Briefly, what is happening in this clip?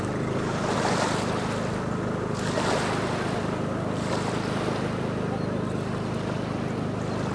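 An engine drones steadily.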